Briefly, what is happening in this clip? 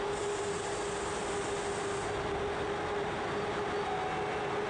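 EP08 electric locomotive departing with a passenger train and passing close at low speed.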